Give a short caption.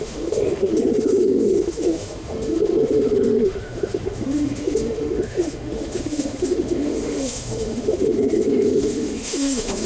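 Domestic pigeons cooing, a male's courtship coo repeated over and over in low pulsing phrases with a few short pauses.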